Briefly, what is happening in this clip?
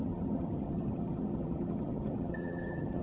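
Steady running noise of a vehicle on Treadwright Warden 265/75/16 tyres driving on a snow-covered highway, heard from inside the cab: engine and tyre noise with a steady low hum.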